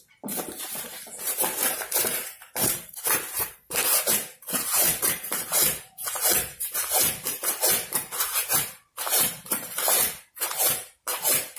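Dry, green-painted corn husks rustling and crackling in repeated short, uneven bursts as they are handled and rolled up by hand.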